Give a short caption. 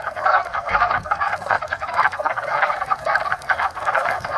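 Chorus of male wood frogs calling to attract mates: many short, duck-like clucking calls overlapping into a dense, continuous din.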